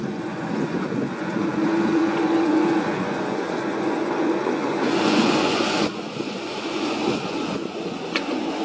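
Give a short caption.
Komatsu PC78US mini excavator's diesel engine and hydraulics running steadily under load with a constant whine while the bucket digs and dumps soil.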